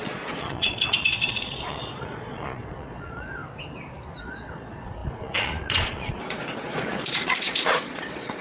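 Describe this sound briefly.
Small metal parts of an electric iron being handled on a concrete ledge: light clicks and clinks of a sheet-metal element cover, washers and nuts.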